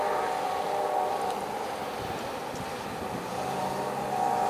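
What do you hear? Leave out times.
Freight train of enclosed auto-rack cars rolling past: a steady rumble of steel wheels on rail.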